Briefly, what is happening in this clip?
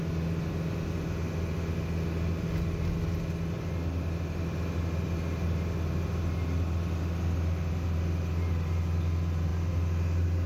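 Engine of a large road vehicle running steadily on the move, heard from the cab as an even low drone.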